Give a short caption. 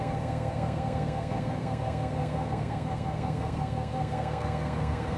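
Mercedes-Benz O 405 G articulated bus's horizontal six-cylinder diesel idling steadily.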